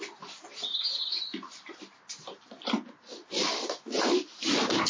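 A horse snuffling and blowing through its nostrils as it noses a plastic feed bucket about in straw bedding, with soft rustling. Several loud blows come near the end.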